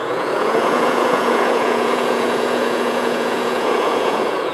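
Electric stand mixer running with its paddle attachment, beating vanilla into thick whipped egg-and-sugar batter in a glass bowl: a steady motor whir that spins up at the start, then winds down and stops near the end.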